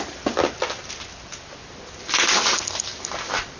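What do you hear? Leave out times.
Footsteps crunching and crackling over broken glass and scattered paper on a debris-strewn floor, in irregular bursts.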